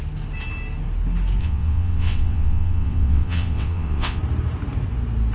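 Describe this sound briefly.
New World First Bus engine pulling away and accelerating.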